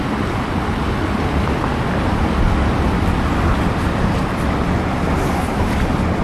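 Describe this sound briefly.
Steady outdoor street ambience.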